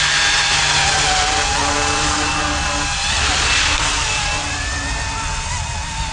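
Goosky E2 electric RC scale helicopter flying low and away: the whine of its motors and rotors, wavering slightly in pitch, fading steadily as it moves off. A brief click about four seconds in.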